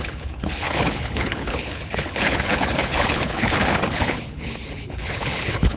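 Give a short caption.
Dense, irregular rustling and scraping close to the microphone.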